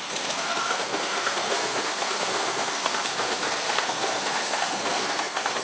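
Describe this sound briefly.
Electric train running through a junction, its steel wheels clattering over the points and rail joints.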